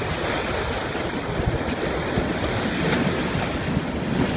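Steady rush of water along the hull of a Hinckley 49 sailing yacht under sail, with light wind on the microphone.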